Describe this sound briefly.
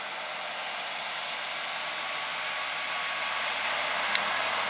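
Case tractor pulling a tandem disc harrow through a field, the engine and the disc gangs in the soil making a steady drone that grows louder as the rig comes closer.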